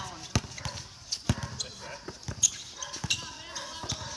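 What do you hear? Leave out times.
A basketball bouncing on a hard court, repeated sharp irregular thuds of dribbling and passing during play. Players' voices call out over it.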